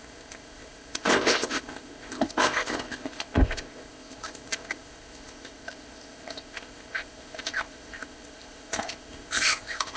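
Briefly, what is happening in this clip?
A person chewing and biting into a cheeseburger and curly fries, in short soft bursts of mouth sounds and light crunch.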